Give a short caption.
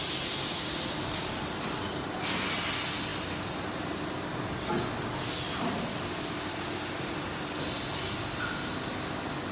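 JWZ-BM 12D extrusion blow molding machine running while making 10L jerrycans.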